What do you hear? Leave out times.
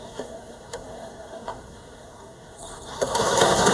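Belt-driven electric 1940 Singer 66-16 sewing machine stitching through six layers of denim.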